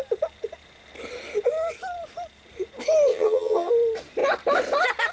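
High-pitched whimpering and squeaky whining: short, wavering cries that break off again and again, with a few breathy, wheezy gasps near the end.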